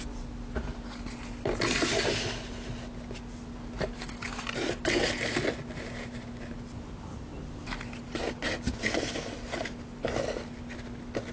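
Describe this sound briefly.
Boxes being lifted one by one off a stacked pyramid and set down.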